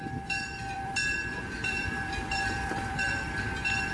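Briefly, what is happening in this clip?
Diesel locomotive running slowly, its engine a steady low rumble.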